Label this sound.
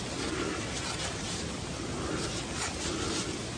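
crochet hook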